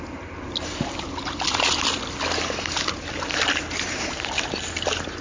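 Light handling rustles and small sloshes of pond water at a marsh edge, over a steady low rumble.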